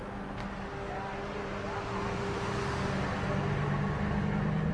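Pickup truck driving past close by: engine hum and tyre noise that grow louder over the last few seconds, then cut off suddenly just before the end.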